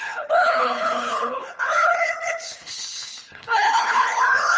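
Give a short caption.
Two people making mock roller-coaster screams.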